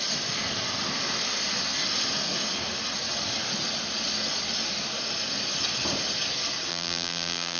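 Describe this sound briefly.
Steam locomotives standing in steam, letting off a loud, steady hiss of escaping steam.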